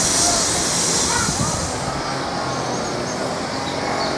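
Outdoor ambience: a high hiss fades away over the first two seconds, leaving faint bird chirps and a low murmur of distant voices.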